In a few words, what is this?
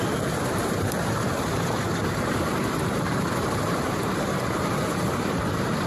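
river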